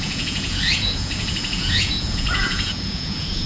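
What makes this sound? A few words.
bird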